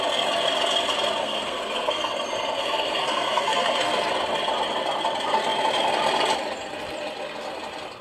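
Sound-fitted OO gauge Accurascale Class 37 model diesel locomotive running past, a steady mechanical rattle of its running gear and sound output. The rattle eases about six seconds in and falls away near the end as the train moves off.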